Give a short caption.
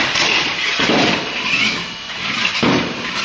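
A remote-control car's small electric motor whirring in short, irregular stop-start bursts, with frequent knocks and rattles.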